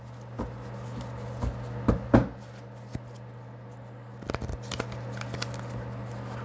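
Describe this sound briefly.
Tarot deck being shuffled by hand: scattered taps and card clicks.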